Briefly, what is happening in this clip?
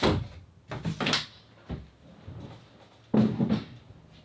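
A series of separate knocks and thuds as a person comes in through a sailboat's wooden companionway hatch and moves about the cabin.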